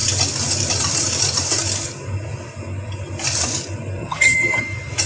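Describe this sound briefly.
Wire balloon whisk beating egg, oil and sugar in a stainless steel bowl: a fast, continuous rattle of wires clinking and scraping against the metal.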